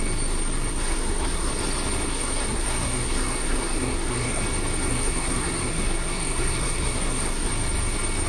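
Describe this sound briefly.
Helicopter heard from inside the cockpit, a loud, steady drone of rotor and engine with a thin high-pitched whine running over it.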